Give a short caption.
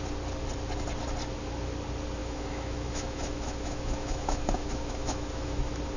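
Paintbrush dabbing and scratching on a stretched canvas.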